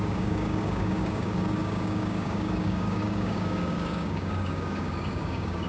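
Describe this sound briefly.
Small Kubota diesel engine of an Aixam Mega Multitruck microcar van running while driving, heard from inside the cab close to the engine.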